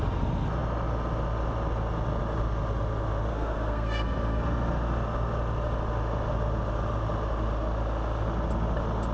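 BMW GS Adventure motorcycle's boxer-twin engine running at a steady speed under way, over a steady rush of wind and tyre noise, with a few light ticks near the end.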